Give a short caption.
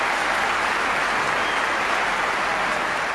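Audience applause in a concert hall after an orchestral piece.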